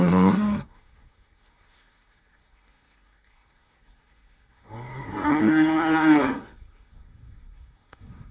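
Cattle mooing twice: a short moo right at the start, then a longer moo about four and a half seconds in that lasts nearly two seconds.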